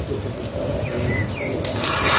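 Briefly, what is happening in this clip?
Bicycle freewheel hubs ticking quickly and evenly as cyclists coast past.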